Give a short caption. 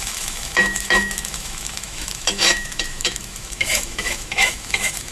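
Pancake batter sizzling in a nonstick frying pan, with a slotted metal spatula scraping and clicking against the pan as the pancake is pried up and turned.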